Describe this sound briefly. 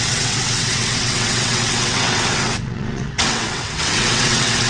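Engine-driven pressure washer running steadily, with the hiss of high-pressure water spraying from the wand onto brick.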